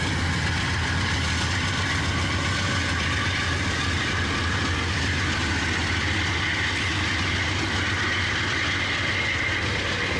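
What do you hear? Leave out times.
Amtrak passenger train's diesel locomotives running as they pull away, with a steady low engine drone.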